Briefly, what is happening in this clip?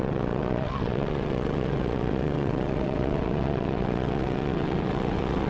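Go-kart running hard around a tight track, heard onboard: a steady drive noise with a rising whine each time it accelerates out of a corner.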